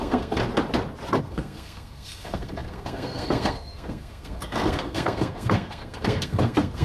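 Worn wooden sliding storm shutters knocking and rattling as they are worked loose and shifted in their track, in irregular clusters of knocks that come thickest in the first second and again over the last three seconds.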